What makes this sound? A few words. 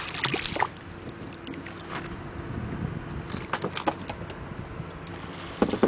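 fish splashing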